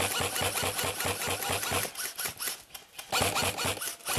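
Upgraded G&G Combat Machine airsoft electric gun firing full-auto: a rapid, even rattle of its motor and gearbox cycling. The burst stops about two seconds in, and a second burst starts about a second later.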